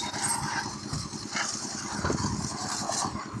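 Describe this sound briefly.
Engine of construction machinery running with a steady low rumble, with scraping noise over it.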